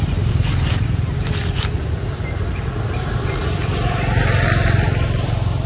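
A steady low rumble, with a faint hiss that swells slightly about four seconds in.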